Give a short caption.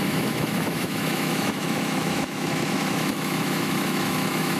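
Jet boat's engine running steadily at speed, over the rush of water from its jet spray and wake.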